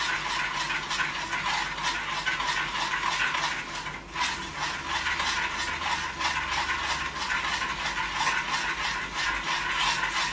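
Spoon stirring a hot milk, cream and cheese mixture in a stainless steel saucepan, with quick, rhythmic scraping strokes against the pan that stop abruptly near the end.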